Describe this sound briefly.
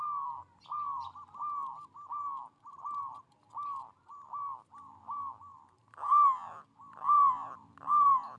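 Zebra dove (perkutut) cooing. A few loud rolling notes come first.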